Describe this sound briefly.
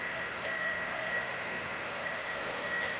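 Steady rushing noise, like a fan or blower running, with a faint high steady whine.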